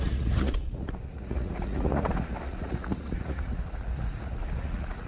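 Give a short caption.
Wind buffeting the microphone of a mountain bike rider's action camera over a steady low rumble of the bike rolling down a dirt trail.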